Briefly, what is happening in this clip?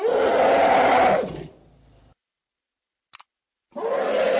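Elephant calls.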